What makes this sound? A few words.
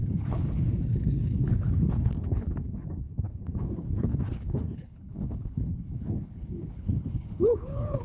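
handling noise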